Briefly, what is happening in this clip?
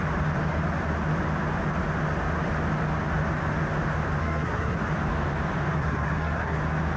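Montreal Metro rubber-tyred train running through a tunnel, heard from inside the car: a steady rumble with a low hum underneath.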